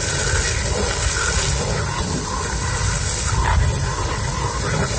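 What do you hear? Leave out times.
Garden hose spray nozzle spraying water onto a yurt window panel to rinse it.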